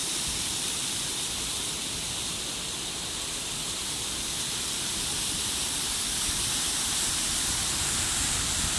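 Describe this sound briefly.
River rapids: fast water rushing and churning over boulders in a steady, unbroken rush of noise.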